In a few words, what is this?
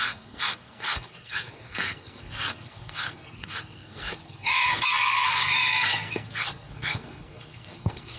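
curry brush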